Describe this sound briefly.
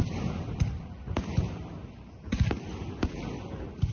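Aerial fireworks shells bursting one after another.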